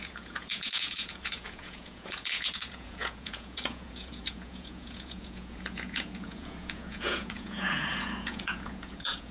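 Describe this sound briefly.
Close-miked eating sounds of a person eating a seafood boil: chewing and mouth clicks.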